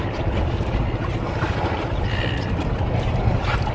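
A small motorboat's engine running steadily, a fast even low pulsing under a wash of wind and sea noise.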